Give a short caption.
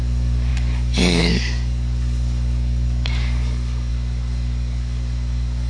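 Steady low electrical mains hum in the recording.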